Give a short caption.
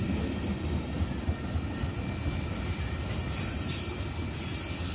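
Freight tank cars of an ethanol unit train rolling past: a steady low rumble of steel wheels on rail, broken by repeated high-pitched wheel squeal.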